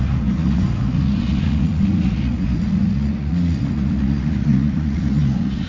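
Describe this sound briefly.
Train rolling past behind a diesel locomotive.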